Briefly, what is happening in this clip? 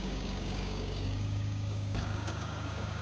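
Diesel engine of a Komatsu D30P crawler bulldozer running steadily while working.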